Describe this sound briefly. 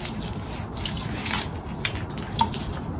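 Indigo dye dripping back into a plastic bucket vat as gloved hands squeeze a soaked, string-bound fabric bundle, with faint scattered drips and wet squishing.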